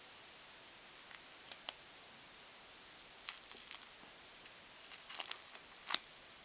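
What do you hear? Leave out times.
Plastic cling film crinkling and crackling in irregular bursts as it is peeled back off a plate.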